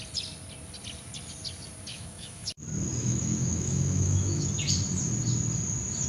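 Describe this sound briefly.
Nature ambience of a steady high insect trill with frequent short bird chirps. A low rumble sets in at times, and the mix changes abruptly a few times, as if edited.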